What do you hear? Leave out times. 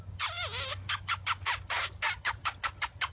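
A puppy whining.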